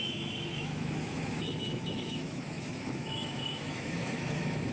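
Busy city traffic heard from a moving auto rickshaw: a steady engine rumble and road noise, with brief high tones now and then.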